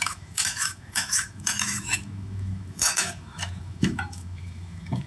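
Metal spoon scraping and tapping against a bowl as yogurt is scooped out and knocked off onto the food, in several short clinks, with one sharper, louder knock about two and a half seconds in.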